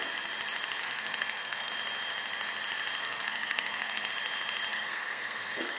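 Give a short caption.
Steady rushing hiss of a surgical smoke evacuator drawing off the CO2 laser plume at the nose.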